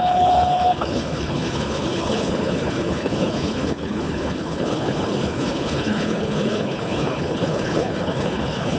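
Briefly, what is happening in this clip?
Freight train rolling past, a steady loud rush and rumble of cars on the rails.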